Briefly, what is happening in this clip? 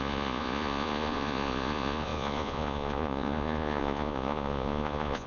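Cummins N14 inline-six diesel in an International Eagle semi truck running on the road, heard from inside the cab. The engine note holds steady for long stretches and changes a couple of times.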